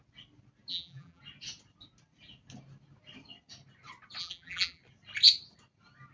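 Budgerigars chirping and chattering in a string of short calls, the loudest pair of chirps coming about five seconds in.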